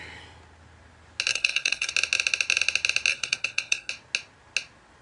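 Spinning prize-wheel app on an iPad ticking rapidly as the wheel spins, the ticks slowing and spreading out as it comes to rest, then a chime near the end as it stops on the winner's name.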